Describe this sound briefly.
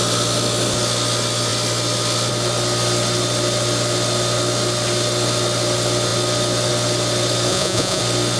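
Bench grinder motor running at steady speed with a constant hum and hiss, as small metal brake parts are held against its wire wheel to clean them.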